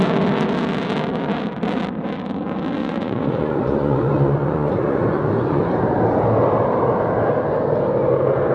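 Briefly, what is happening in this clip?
Jet noise from an F-35A's single Pratt & Whitney F135 turbofan during a fly-by, a loud rushing roar whose tone sweeps up and down as the jet passes.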